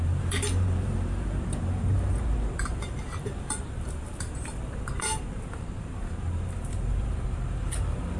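Metal fork clinking and scraping on a plate of noodles: a handful of short, sharp clinks spread out, the loudest about four and a half seconds in.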